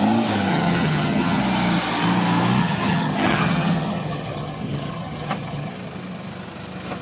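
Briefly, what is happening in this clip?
Mahindra 4x4 jeep engine revving hard in repeated rising and falling bursts as it climbs a muddy off-road trail.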